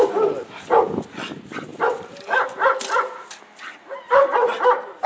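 German Shepherd-type dog barking hard in a rapid series, about two barks a second, while lunging on its leash at a decoy during protection bite work. This is the aggressive drive display trained into a protection dog.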